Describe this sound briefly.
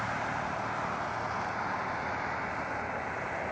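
Airbus A320-211 on final approach, gear down, passing overhead.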